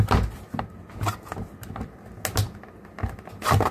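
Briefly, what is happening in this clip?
Hard plastic parts clicking and knocking irregularly as a battery pack and a sliding cover panel are pressed and slid into a plastic case frame.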